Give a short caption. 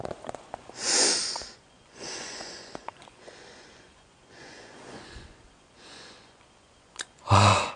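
A person's breathing close to the microphone.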